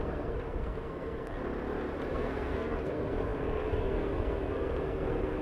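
A vehicle engine running at a steady pitch on an uphill climb, with a low rumble of road and wind noise beneath it.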